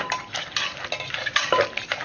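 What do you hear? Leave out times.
A wooden pestle knocking in a clay mortar while a metal spoon scrapes and turns the wet salad, pounding som tam.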